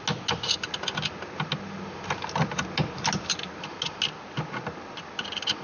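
Irregular light metallic clicks and taps from work on a car's steering column: the lock ring being pushed down toward its groove on the shaft, with a lock plate compressor tool in place. The sharpest clicks come just after the start and again about three seconds in.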